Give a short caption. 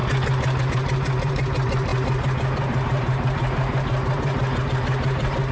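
Fishing boat's engine running steadily at a constant speed, with a fast, even pulsing.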